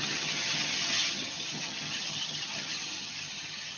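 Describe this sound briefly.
Rear of a passenger train passing close: coaches rolling by with rail noise and a steady hiss. The steam locomotive 70000 'Britannia' brings up the rear.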